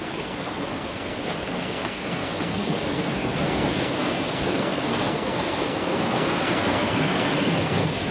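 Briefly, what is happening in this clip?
Sea waves washing in and breaking against large shore boulders.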